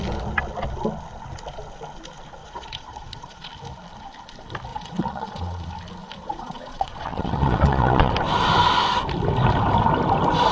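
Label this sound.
underwater bubbles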